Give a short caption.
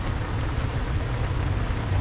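Road traffic passing steadily on a wet road in heavy rain: a continuous low rumble of cars under an even hiss of rain and wet tyres.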